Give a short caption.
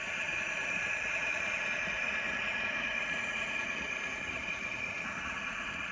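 Diesel prime-mover sound from an N scale BL2 locomotive's DCC sound decoder, set to an EMD 567 sound, idling steadily through the model's tiny speaker, so it is thin with little bass.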